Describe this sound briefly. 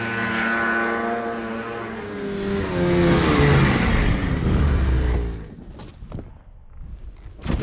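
Snowmobile engine revving hard.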